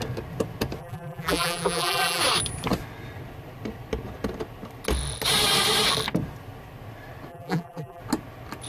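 Cordless drill/driver running in three short bursts of about a second each, driving screws, with light clicks of handling and the bit between the runs.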